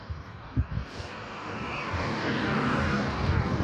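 A road vehicle passing by: its rushing engine and tyre noise swells to a peak about three seconds in, then begins to fade. Two light knocks come about a second in.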